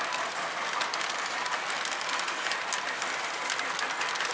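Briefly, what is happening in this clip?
Model train cars rolling along the track, a steady rolling noise with light wheel clicks.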